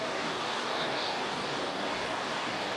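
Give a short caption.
Steady rush of running water, like a stream.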